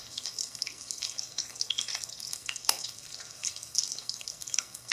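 Breaded chicken pieces shallow-frying in about a quarter inch of avocado oil in a cast-iron skillet, with steady sizzling and crackling. A single sharp click comes about three seconds in.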